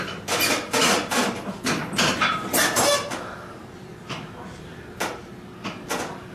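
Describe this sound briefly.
Cable-and-pulley home gym squeaking and clicking with each repetition.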